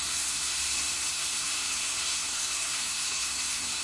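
12 V cordless drill running in its higher gear with a step drill bit pressed against a thin iron plate: a loud, steady grinding whir. The bit is blunt and makes little headway into the metal.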